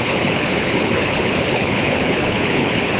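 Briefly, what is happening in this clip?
Steady rush of fast-flowing water churning white along a stone embankment.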